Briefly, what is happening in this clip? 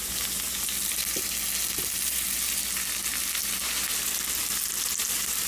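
Flour-dredged bluegill pieces frying in hot oil in a frying pan: a crackling sizzle that grows louder as more pieces go in, with scattered sharp pops.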